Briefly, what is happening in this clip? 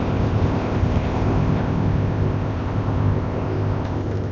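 City street traffic: cars and a pickup truck running and passing, with a steady low engine hum under the road noise.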